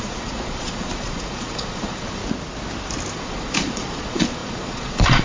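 A small screwdriver backing tiny screws out of a thin metal frame, with a few faint metallic clicks and ticks. A single louder knock comes near the end.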